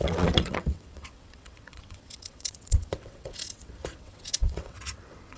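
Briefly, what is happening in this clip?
Pliers crunching and nipping at a crushed thermal fuse's casing and filler compound.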